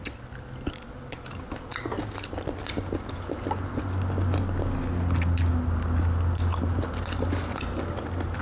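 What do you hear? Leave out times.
Close-up chewing of balut duck egg and herb leaves: wet mouth sounds with many small, irregular clicks and smacks.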